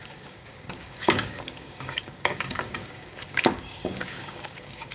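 A spoon stirring and turning pieces of meat and stockfish in a cooking pot: wet stirring with several sharp knocks of the spoon against the pot, the loudest about a second in and near the middle.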